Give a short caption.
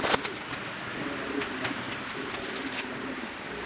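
A pigeon cooing, low repeated coos.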